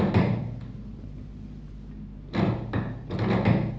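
Small card-printing machine running through its cycle, a clunking, sliding mechanical stroke for each card printed: one right at the start and two more close together about two and a half seconds in.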